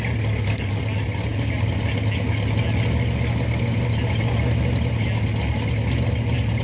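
Plymouth Superbird's V8 engine idling steadily.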